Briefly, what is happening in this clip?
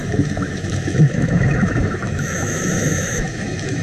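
Scuba diver breathing underwater through a regulator.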